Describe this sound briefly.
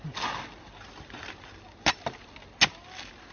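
Machete blade chopping and knocking against a bamboo pole to knock a black ant nest loose onto a woven bamboo tray. A few scattered knocks come first.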